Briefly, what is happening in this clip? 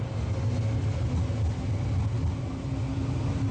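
A 381 series electric express train pulling away: a low rumble of wheels on rail, with the motor and gear whine rising in pitch as it accelerates.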